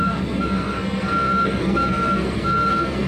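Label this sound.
excavator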